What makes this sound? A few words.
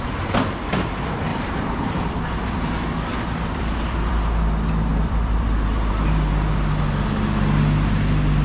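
road traffic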